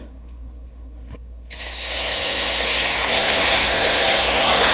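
Water poured into a pan preheated in the bottom of a 450-degree oven, hissing and sizzling loudly as it flashes to steam to give a humid oven for a crisp bread crust. The hiss starts suddenly about a third of the way in, after a couple of faint clicks.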